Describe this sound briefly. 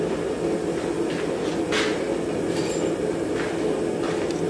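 Light metallic clinks of steel laid and shifted on an anvil face.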